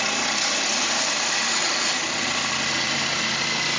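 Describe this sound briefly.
Engine of a ditch-digging machine running steadily.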